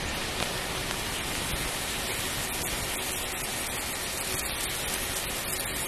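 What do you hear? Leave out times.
Steady hiss of shower water spraying and pattering.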